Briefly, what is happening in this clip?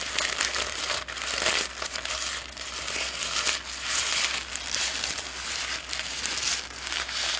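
Paper bag being crinkled and crumpled by hand: a continuous run of dry, sharp crackles with no pauses.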